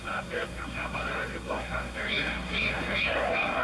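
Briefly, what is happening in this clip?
A flock of birds calling at once.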